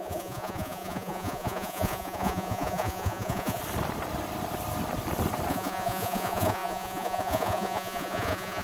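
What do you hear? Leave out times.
Motorboat under way.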